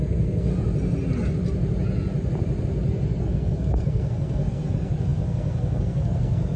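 Lowered cars creeping slowly along the lot, with a steady low rumble and a single sharp knock about three and a half seconds in.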